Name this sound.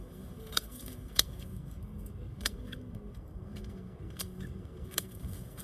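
clicks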